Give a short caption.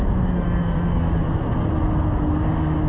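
A 1-litre stock car's engine running hard while racing, heard from inside the stripped cockpit.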